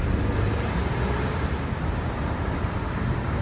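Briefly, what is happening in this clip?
Diesel city buses running with road traffic.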